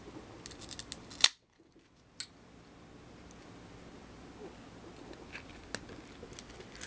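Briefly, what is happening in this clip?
Small clicks and crackles as an iPhone 4's adhesive-backed battery is pried and peeled up out of the phone's case, the glue holding it down.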